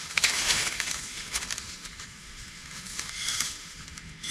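Dry leaf litter and twigs crackling and rustling as they are disturbed, with scattered sharp crackles. It is busiest in the first two seconds, then fainter.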